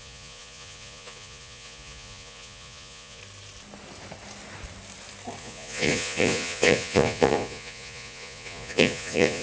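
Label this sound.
frying food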